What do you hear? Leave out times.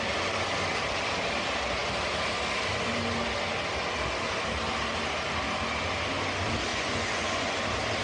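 O scale model trains running on three-rail track: a steady whirring rumble of electric motors and wheels on the rails.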